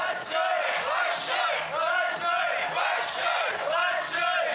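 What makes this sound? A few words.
chanting crowd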